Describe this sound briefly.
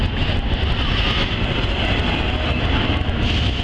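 Double-stack intermodal freight train rolling past at close range: the well cars give a steady rumble of wheels on rail, with a high hiss above it that swells now and then.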